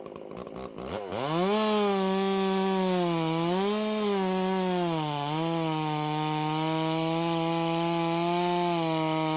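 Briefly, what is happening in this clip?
Custom-ported Stihl MS660 two-stroke chainsaw with a 20-inch bar and 36RS chain cutting a semi-dry eucalyptus log.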